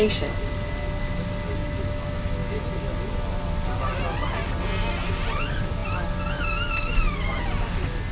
Sinsing, Kaohsiung - Kaohsiung MRT
to Kaohsiung Main Station
高雄市 (Kaohsiung City), 中華民國